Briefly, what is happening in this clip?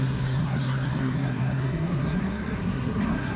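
Steady low hum of an idling engine.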